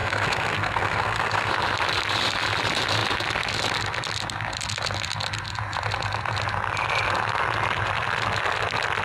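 Glass marbles rolling in a line down a groove in sandy dirt: a steady gritty crackle of sand grains crunching under them, dotted with many small clicks.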